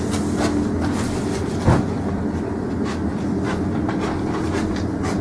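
Handling noise from a handheld camera: faint scratches and clicks with one louder knock about one and a half seconds in, over a steady low hum.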